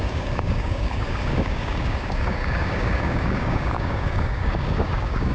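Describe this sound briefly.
Steady wind buffeting the microphone, mixed with tyres rolling over a loose gravel track, as an RFN Rally Pro electric dirt bike rides along.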